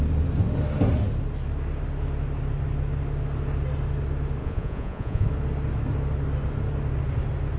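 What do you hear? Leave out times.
Heavy rotator tow truck's diesel engine running steadily, with a deep, even drone.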